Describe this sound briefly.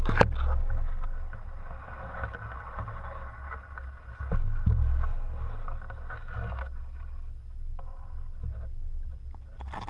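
Flowing spring water heard through an underwater camera housing.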